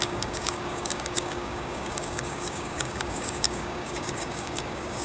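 Small cleaning brush scrubbing inside an AK-pattern rifle's steel receiver and trigger group, a run of quick scratchy strokes with light metallic ticks, working CLP in to loosen carbon deposits.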